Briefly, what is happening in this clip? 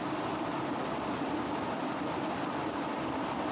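Steady rushing of a shallow rocky stream, an even unbroken noise of flowing water over stones.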